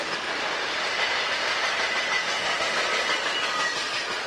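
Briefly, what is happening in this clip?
Tank cars of a molten sulphur unit train rolling past close by, their wheels clacking rhythmically over the rails in a steady, continuous run.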